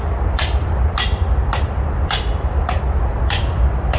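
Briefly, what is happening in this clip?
Wood being struck with a hand tool while building a shelter frame.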